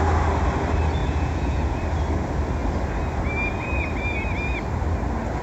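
Wind buffeting the microphone as a low, steady rumble. A bird chirps a quick run of short, arched notes about three and a half seconds in.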